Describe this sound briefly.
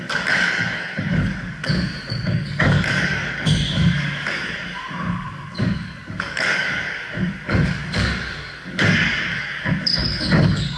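Squash rally on a hardwood court: the ball repeatedly hitting the rackets and the walls, with shoes squeaking and feet thudding on the wooden floor.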